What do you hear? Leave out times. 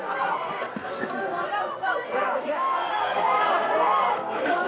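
Many voices shouting and calling out over one another, loud and overlapping throughout.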